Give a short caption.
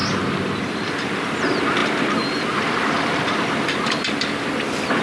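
Outdoor waterside ambience.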